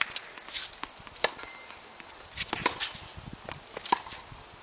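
Tennis play on a hard court: a string of sharp knocks from the ball being struck and bouncing, with footsteps and a short shoe squeak on the court surface.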